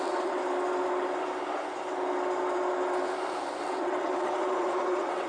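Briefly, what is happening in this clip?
TV-4 "Shkolnik" school lathe running, its spindle turning the workpiece while a twist drill in the tailstock chuck is hand-fed into it. The sound is a steady mechanical whir with a constant hum note.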